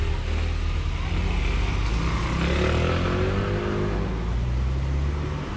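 Steady low rumble of a car's engine and road noise.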